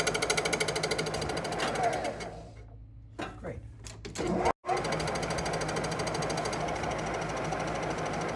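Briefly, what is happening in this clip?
Metal lathe running, turning a wooden handle blank, with a cutting tool taking two louder, chattering passes along the spinning wood.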